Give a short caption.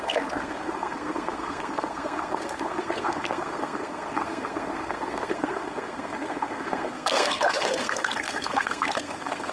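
Water trickling and splashing steadily at the rim of a natural hot spring soaking pool.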